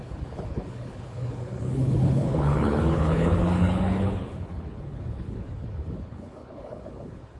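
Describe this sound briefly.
Street traffic noise.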